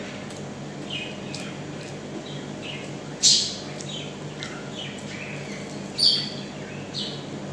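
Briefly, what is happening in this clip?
Close-miked mukbang eating sounds: chewing and lip-smacking on fried chicken and rice, a steady run of small wet clicks and smacks.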